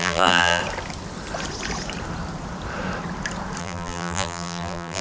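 Water splashing and lapping as a hooked carp is played at close range and drawn in to be landed, with one short, louder burst about half a second in.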